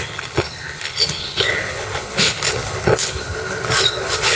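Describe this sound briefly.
A large knife chopping into whole ice apples (palm fruits), hacking off the tough husk in irregular sharp chops.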